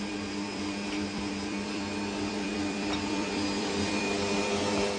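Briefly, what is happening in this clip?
Bosch stand mixer's motor running steadily with a steady hum, its whisk beating cake batter in a plastic bowl.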